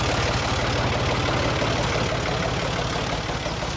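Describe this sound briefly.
Tractor engine idling steadily, heard from the driver's seat close to the engine.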